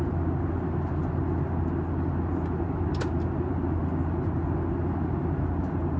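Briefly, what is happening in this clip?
Steady cabin noise of a Boeing 737-8 climbing, heard from a window seat: a constant low drone and rush of airflow and engine noise, with a few faint ticks scattered through it.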